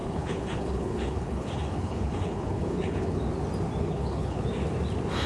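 Birds calling outdoors in short repeated calls, with faint high chirps in the second half and a louder call near the end, over a steady low rumble.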